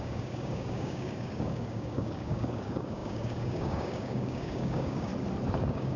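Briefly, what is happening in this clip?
Boat engines running through rough inlet surf, with wind buffeting the microphone and waves washing.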